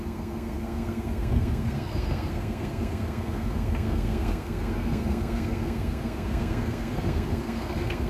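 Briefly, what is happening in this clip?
Inside a moving H5 HÉV suburban electric train car: a steady low rumble of the wheels and running gear, with a humming tone that comes and goes.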